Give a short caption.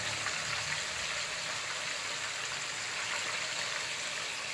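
Raw chicken pieces frying in hot oil in a wok: a steady sizzle as more pieces are added to the oil.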